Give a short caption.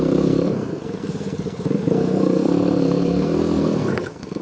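Yamaha WR250R single-cylinder four-stroke dual-sport motorcycle engine being ridden off-road, revving up and easing off again and again as the throttle is worked.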